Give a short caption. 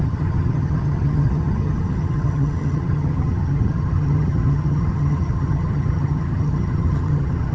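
Steady cabin noise inside a Boeing 737-800 airliner: the constant low rumble of its CFM56 turbofan engines and airflow, with a faint steady whine above it.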